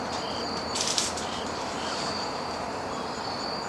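Steady, high-pitched chirping of evening insects or birds over a soft outdoor hiss, with one brief rattling clatter about a second in.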